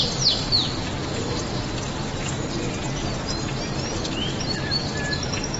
Soundscapes > Nature
Birds under the waterfall
Birds nests under a waterfall
birds, forest, stream, water, waterfall